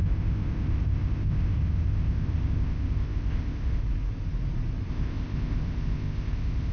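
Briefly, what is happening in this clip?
Mazda Roadster (ND) on the move: a steady low rumble of engine and road noise.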